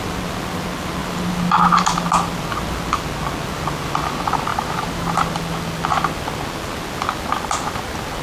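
Small metallic clicks and light scrapes of a rebuildable dripping atomizer being handled and threaded onto an ohm reader to measure its coil resistance, with a quick run of clicks about two seconds in and scattered single clicks after.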